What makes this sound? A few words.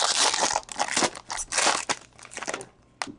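card pack wrapper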